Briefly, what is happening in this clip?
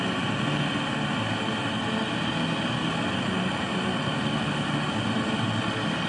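Gas-canister blowtorch burning with a steady, even hiss of its flame.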